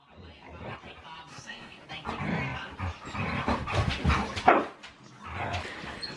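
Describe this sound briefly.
Dogs barking and yipping in play.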